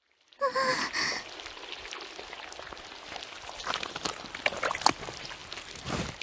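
A young woman's short startled gasp about half a second in, then the wet sound of sinking quicksand: a steady watery hiss dotted with small drips and pops.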